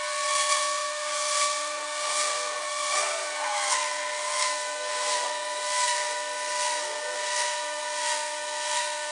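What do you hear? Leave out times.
Pressure-washer turbo nozzle spraying concrete.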